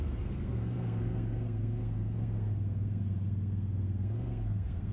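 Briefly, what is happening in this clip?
Honda Talon X side-by-side's parallel-twin engine running as it drives along a dirt trail, its pitch rising and falling with the throttle.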